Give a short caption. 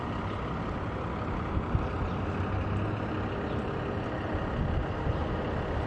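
Street traffic.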